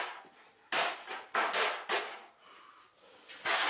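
A short sledgehammer smashing the parts of a broken desktop computer on a concrete floor: a series of about five hard, sudden blows at irregular intervals, with the loudest and longest crash near the end.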